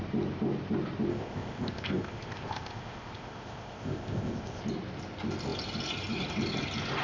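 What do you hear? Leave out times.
Water poured through a funnel into the boiler of a Graupner 5000 model steam plant, glugging and trickling as the boiler fills.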